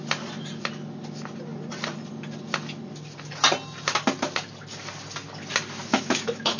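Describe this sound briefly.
Kitchen knife slicing a raw banana flower on a round wooden chopping board. Irregular crisp cuts and taps of the blade on the wood come in quick runs.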